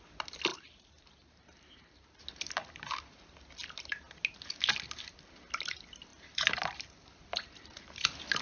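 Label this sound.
brush scrubbing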